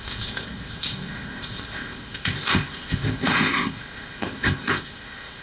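Plastic Zippo lighter presentation box being handled: several clusters of small clicks and knocks, with a brief scrape a little past the middle.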